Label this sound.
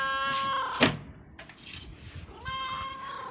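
cat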